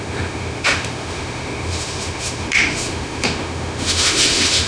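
Three sharp plastic clicks as a small lotion bottle is squeezed and handled, the second the loudest, then near the end a soft swishing as hands rub the lotion in.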